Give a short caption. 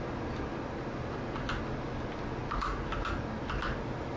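Keystrokes on a computer keyboard, a few scattered single taps and small quick groups, over faint room hiss.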